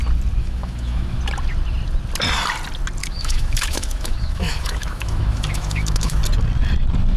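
Water sloshing and splashing in short irregular bursts over a steady low rumble.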